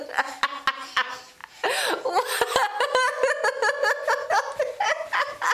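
High-pitched laughing in quick, repeated bursts, with a brief break about one and a half seconds in.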